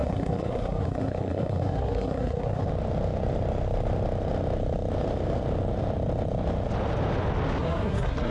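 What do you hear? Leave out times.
Single-cylinder four-stroke 212 cc engine of a motorized bicycle running steadily under way.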